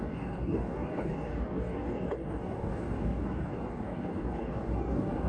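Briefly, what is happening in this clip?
MBTA Red Line subway train running at speed, heard from inside the passenger car: a steady rumble of wheels on the rails.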